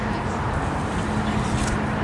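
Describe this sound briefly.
Steady outdoor background noise with a low, steady hum and faint distant voices.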